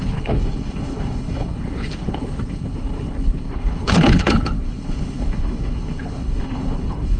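Steady wind and water noise aboard a small aluminum fishing boat, with one sharp knock a little past halfway and a smaller knock right after it.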